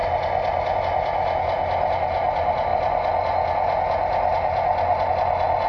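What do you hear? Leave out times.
Model BNSF diesel locomotive running slowly along the layout track, a steady mechanical running sound that grows slightly louder as it comes closer.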